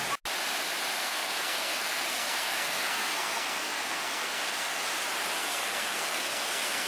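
Small ocean waves washing up on a sandy beach, a steady rushing hiss, broken by a brief cut-out about half a second in.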